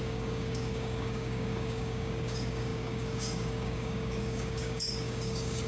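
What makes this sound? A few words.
hum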